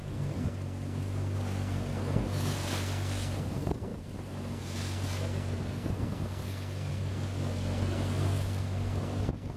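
Boat engine running with a steady hum, mixed with wind buffeting the microphone and the rush and splash of choppy sea. The engine hum drops out near the end, leaving wind and water.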